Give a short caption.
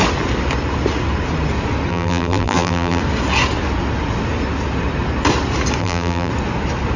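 A DSNY rear-loading garbage truck idling steadily.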